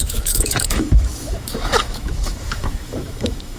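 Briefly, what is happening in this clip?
Water sloshing and small splashes against a boat's side as a pike is gripped and unhooked in the water at the gunwale.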